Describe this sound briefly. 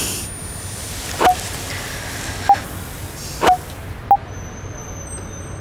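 Smartphone touch-screen interface sounds.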